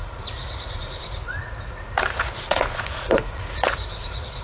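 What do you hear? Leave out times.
Songbirds chirping.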